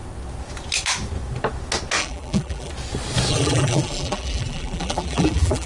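A few sharp clicks and taps of small objects handled on a desk, then a stiff paper shopping bag rustling as it is pulled over and opened, followed by more light taps.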